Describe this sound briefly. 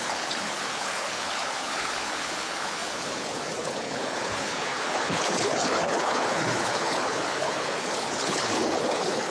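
Sea swell washing and sloshing inside a sea cave.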